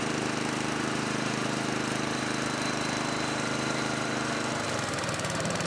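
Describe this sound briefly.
Small engine of a BLOTTER water-removal machine running steadily.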